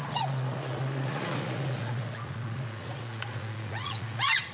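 Young dog giving excited, high-pitched yips and barks during tug and bite work, one short yelp about half a second in and a quick cluster near the end. A steady low hum runs underneath.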